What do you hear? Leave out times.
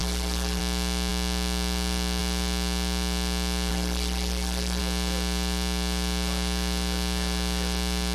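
Steady 60 Hz mains hum with a dense stack of buzzing overtones, unchanging throughout: ground-loop noise induced into the recording by powering the camera from its AC adapter while recording.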